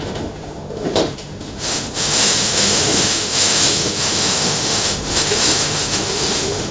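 Plastic bag of frozen chopped greens rustling and crinkling as it is handled, for about five seconds, after a short knock about half a second in.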